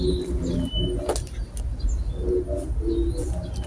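Birds calling: low, repeated cooing and a few short, high chirps.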